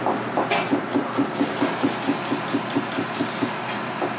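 Chef's knife chopping on a plastic cutting board: a quick, even run of knocks, about four or five a second, with a short pause near the end before a few more strokes.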